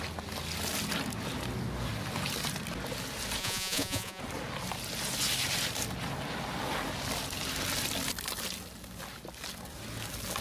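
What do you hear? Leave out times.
Soft, pale, chalk-like blocks being crushed and crumbling into water, making crunching and crackling with sharp little snaps.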